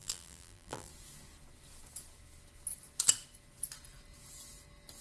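Hands kneading crumbly semolina dough in a stainless steel plate: soft rubbing and squeezing, with a few light clicks against the metal, the sharpest about three seconds in.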